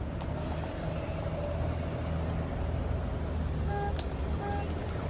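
Steady low rumble of an idling vehicle engine, with two short high tones about three and a half and four and a half seconds in.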